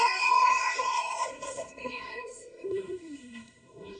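A young child's long, high-pitched vocal squeal, held on one pitch for about a second and a half, followed by quieter voices and a shorter call sliding down in pitch.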